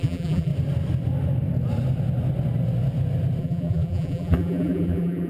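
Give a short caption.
Steady low rumble with a few scattered sharp pops.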